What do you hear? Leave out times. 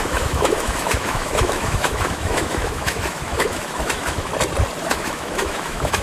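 Bicycle being ridden through deep floodwater: water swishing and splashing around the wheels, with scattered sharp ticks throughout.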